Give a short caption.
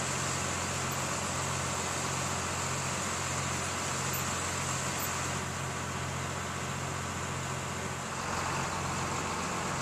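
Heavy diesel farm machinery running steadily at a constant speed, a low even engine hum with machine noise over it, while a cotton picker's raised basket dumps seed cotton into a module builder.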